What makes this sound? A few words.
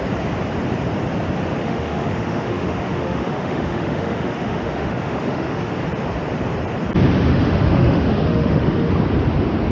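surf and wind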